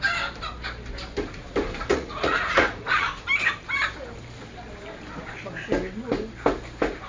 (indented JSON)
{
  "title": "Ln., Sec., Xinyi Rd., Zhongzheng Dist., Taipei City - Traditional markets",
  "date": "2012-11-03 07:54:00",
  "latitude": "25.03",
  "longitude": "121.53",
  "altitude": "16",
  "timezone": "Asia/Taipei"
}